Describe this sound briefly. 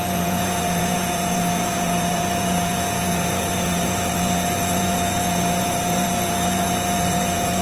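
Mazak Integrex 300-IIIS CNC lathe powered up and idling: a steady machine hum with a constant mid-pitched whine and a low drone.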